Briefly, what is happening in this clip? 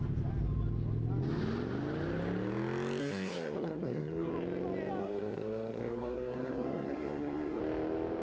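Two Mercedes-Benz sedans launching side by side in a street drag race: engines drone low.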